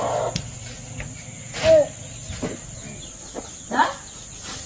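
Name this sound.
animal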